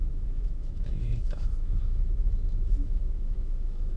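Low, steady rumble of a car's engine idling, heard from inside the stopped car.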